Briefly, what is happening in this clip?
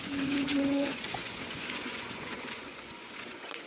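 Mountain bike rolling down a rocky, rooty trail: a busy clatter of knocks and rattles from the tyres striking rock and the bike's frame and chain shaking.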